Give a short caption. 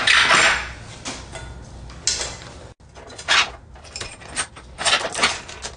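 Irregular metal clinks, knocks and scraping rustles as a Rotor ALDHU road crank with a Power2Max spider is handled and its axle is pushed through the bike's freshly greased bottom bracket bearings.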